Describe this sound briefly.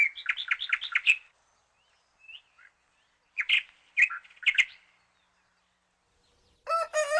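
Small birds chirping on and off.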